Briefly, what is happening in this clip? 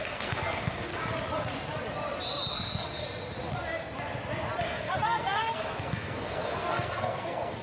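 Basketball dribbled and bouncing on a hardwood gym floor, with indistinct spectator chatter echoing in the large hall and a few short high squeaks of sneakers on the court.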